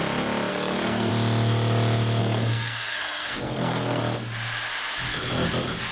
Plumber with jackhammer 3
Plumber with jackhammer breaks through the wall full of tiles
Recorded in the room with zoom H1n
wall, man-at-work, construction, shatter, plumber, Jackhammer, break, demolish, demolition